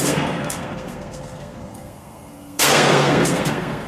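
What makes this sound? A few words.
gunshot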